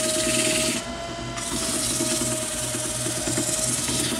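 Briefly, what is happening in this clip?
Sandpaper pressed by hand against an oak bowl spinning on a wood lathe, a steady hiss over the lathe motor's hum.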